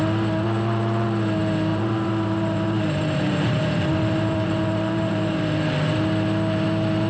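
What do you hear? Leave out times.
Unlimited hydroplane's Lycoming T55 turbine engine running at speed, heard onboard: a steady whine over a rush of wind and water.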